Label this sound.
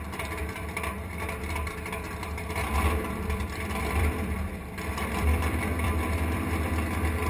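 dragster engine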